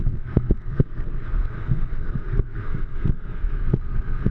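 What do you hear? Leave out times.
Inline skate wheels rolling on asphalt: a steady low rumble with many small clicks and knocks.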